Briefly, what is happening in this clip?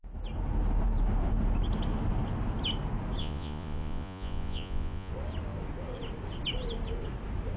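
Small garden birds chirping in short high calls throughout.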